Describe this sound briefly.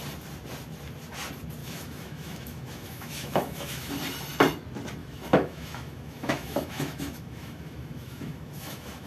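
Long thin wooden rolling pin rolling out a thin sheet of dough on a floured wooden board: soft, faint rubbing strokes.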